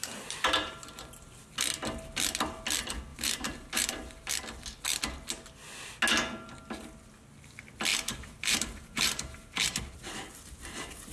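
A ratchet wrench clicking in short runs, with metallic clinks of a socket and tools, as the 15 mm adjuster clamp nuts on a Jeep drag link are loosened.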